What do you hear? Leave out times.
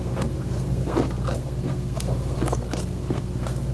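A person chewing a mouthful of chocolate chip cookie with the mouth closed: faint, irregular crunching and small clicks throughout, over a steady low hum.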